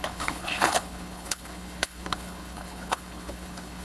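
Toughbook CF-19 battery pack being slid into its bay and seated: a short run of scrapes and clicks in the first second, then single sharp clicks and knocks spaced out over the next few seconds, over a steady low hum.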